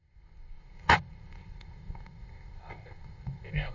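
Handling noise in a plastic kayak: one sharp, loud knock about a second in, then small clicks and low rumbling as the man handles a fish. A man's voice starts near the end.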